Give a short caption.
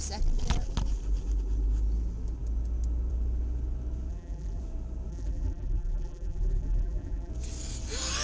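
Car engine and road rumble heard from inside the cabin, a steady low drone while the car is being driven.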